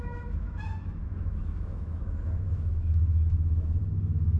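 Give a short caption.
A road vehicle going past.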